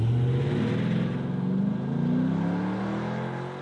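LS V8 in a Chevrolet C10 pickup accelerating hard, heard through a Flowmaster 50 Series Big Block muffler. The engine note climbs in pitch as the truck pulls away, then fades a little near the end.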